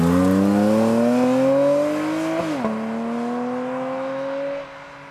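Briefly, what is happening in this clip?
Porsche 718 Cayman GT4 RS's naturally aspirated 4.0-litre flat-six accelerating hard as the car drives past.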